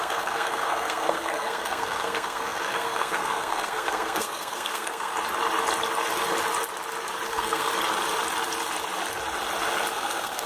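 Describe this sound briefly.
Potato pieces deep-frying in hot oil in a kadai.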